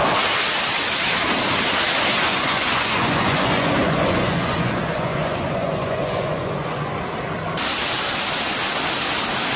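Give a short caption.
F/A-18 Super Hornet jet engines running on an aircraft carrier flight deck: a loud, steady rushing noise.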